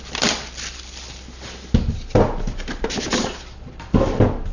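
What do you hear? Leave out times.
Trading card box being unpacked by hand on a table: a cardboard outer sleeve is slid off and a red lidded inner box is lifted out and set down, giving a series of separate knocks and taps with faint rustling between them.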